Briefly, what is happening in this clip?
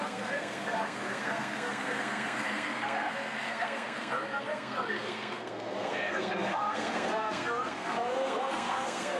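Several hobby stock race cars running laps on a dirt oval, their engines swelling and fading as the field comes around, mixed with steady chatter from spectators close by.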